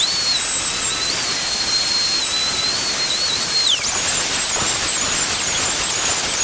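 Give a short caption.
Router on a slab-flattening sled cutting across a live-edge walnut slab: a steady high whine over the hiss of the bit cutting.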